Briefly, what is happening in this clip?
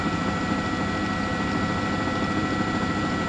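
Steady mechanical drone with a constant hiss and several faint steady tones.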